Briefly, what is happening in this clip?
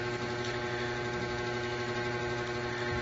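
Steady electrical hum on the recording, with a couple of faint clicks.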